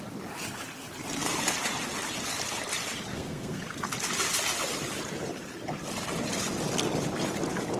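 Wind rumbling on the microphone over sloshing, splashing water as a hooked fish thrashes at the surface. The noise grows louder about a second in.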